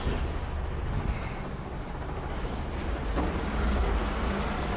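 Heavy recovery truck's diesel engine running under hydraulic load as the underlift boom is driven in by remote control. A short clunk comes about three and a half seconds in, and a steady hum joins the rumble near the end.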